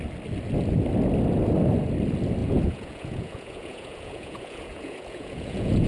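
Shallow mountain stream rippling and gurgling over stones close to the microphone, louder for the first few seconds, then softer.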